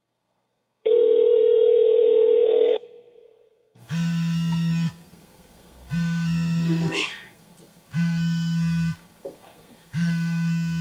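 A telephone ringing tone heard down the line for about two seconds, then a mobile phone signalling an incoming call in four one-second buzzing pulses, about one every two seconds.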